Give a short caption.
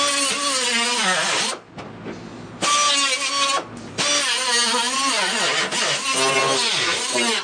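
Small hand-held cut-off tool with a thin cutting disc cutting into the rusted steel lip of a car's windshield frame, in three bursts of high whine whose pitch sags as the disc bites and recovers as it eases off.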